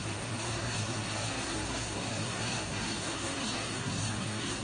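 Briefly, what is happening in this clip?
Turboprop airliner engines running steadily on the ground: a loud, even propeller drone with hiss above it, holding without a clear rise or fall.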